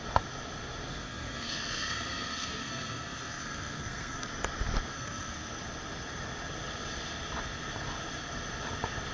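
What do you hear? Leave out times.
Steady running noise of a towbarless pushback tug moving an Airbus A350-900 on the ramp: an even hiss with faint high tones held steady throughout, and a few short sharp clicks scattered through it.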